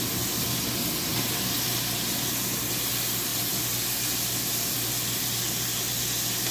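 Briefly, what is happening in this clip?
Skewered quail eggs sizzling on a hot iron tawa.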